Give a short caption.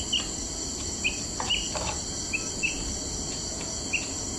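Steady high drone of crickets.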